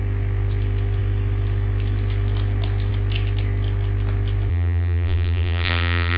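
Steady low electrical mains hum with faint, scattered computer keyboard key clicks as text is typed. A brief hiss comes near the end.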